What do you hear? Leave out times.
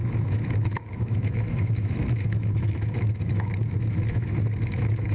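Loud, steady low rumble of a mountain bike ride picked up by a camera microphone carried on the bike or rider, with a few sharp knocks along the way.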